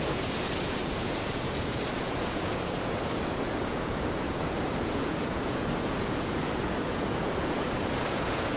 Après-midi. Vent moyen sur des plants de bambou.
Evening. Medium wind on bambou plants.
April 2019.
/Zoom h5 internal xy mic
Bretagne, France métropolitaine, France, 22 April